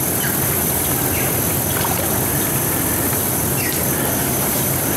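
Steady outdoor ambience: a constant high insect drone over a low rumble, with a few faint, short bird chirps scattered through.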